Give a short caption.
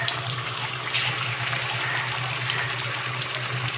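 Marinated chicken pieces frying in hot coconut oil in a kadai: a steady sizzle with scattered crackles and pops, over a low steady hum.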